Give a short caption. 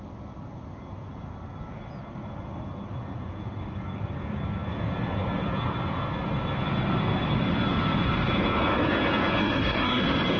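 Airbus A320-216's twin CFM56 jet engines at takeoff thrust, growing steadily louder as the jet lifts off and climbs past overhead. A high engine whine slides down in pitch as it goes by.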